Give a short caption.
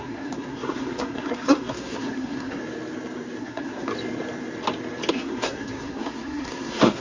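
Slow (masticating) juicer running with a steady motor hum, with irregular sharp cracks and crunches as pieces of carrot, green apple and cucumber are crushed by the auger.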